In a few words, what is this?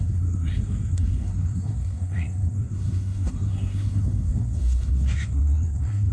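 starling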